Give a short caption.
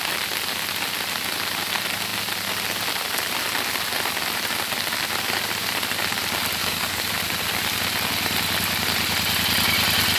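Heavy rain falling steadily on a wet road, a constant hiss.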